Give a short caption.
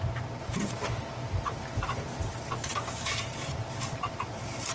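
Masking tape being peeled off a painted plastic model car body to uncover freshly sprayed chrome trim, with scattered small clicks, ticks and short rustles as the tape lifts and the plastic shell is handled.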